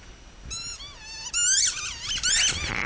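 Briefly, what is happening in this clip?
Squeaky dog toy being chomped by a puppy.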